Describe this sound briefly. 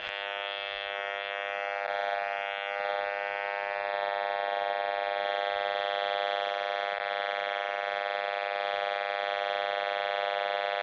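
Audio output of a handheld RF meter giving a loud, steady buzz as it picks up the microwave signal of a cordless phone base station, which transmits continuously even when no call is being made.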